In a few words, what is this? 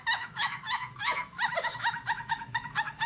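laughter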